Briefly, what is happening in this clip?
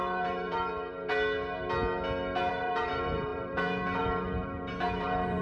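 Three swinging church bells, tuned G-flat, B-flat and D-flat, ringing together in a full peal.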